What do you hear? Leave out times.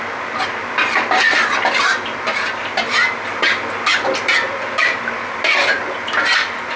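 Metal spatula scraping and clinking against a metal wok, spreading cooking oil around the pan as it heats.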